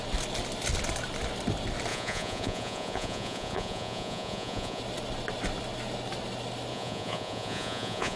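Hands handling trading-card boxes and packs: rustling with scattered light taps and clicks, and one sharp click about eight seconds in, over a steady low hum.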